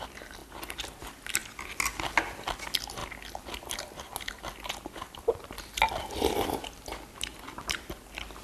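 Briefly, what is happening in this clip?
Close-miked eating sounds of several people chewing sundae (Korean blood sausage) and boiled meats.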